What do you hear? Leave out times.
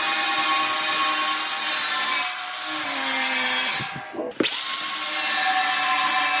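Angle grinder with a 60-grit flap disc grinding welds on a steel drum flush: a steady high whine over a grinding hiss.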